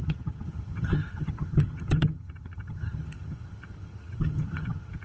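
Hand pruning saw cutting through a tree limb, with a couple of loud sharp knocks about two seconds in.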